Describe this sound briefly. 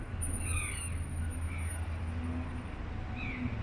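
Light city traffic passing on a wet road.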